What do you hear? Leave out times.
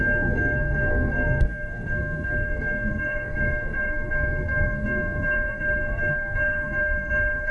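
Railroad grade-crossing warning bell ringing continuously with evenly repeated strokes, over the low rumble of an approaching train.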